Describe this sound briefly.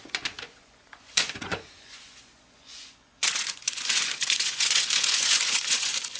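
Kitchen cooking sounds.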